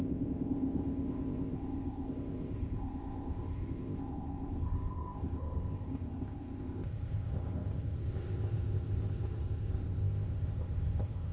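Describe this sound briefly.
Large motorcycle's engine running under way.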